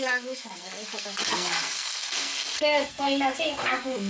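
A spatula stirring sliced green mango in a hot frying pan, the pieces frying lightly in oil, with a few sharp scrapes and clicks against the pan. Wavering voice-like tones sound over the stirring in the background.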